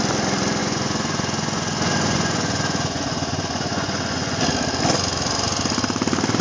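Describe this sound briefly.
Triumph Tiger Cub trials bike's single-cylinder four-stroke engine running on the move, its revs rising and falling a few times, over a steady hiss of wind and wet road.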